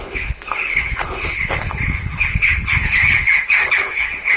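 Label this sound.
crow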